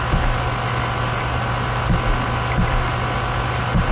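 A steady low hum with faint hiss, the background noise of the recording, broken by four soft low thumps.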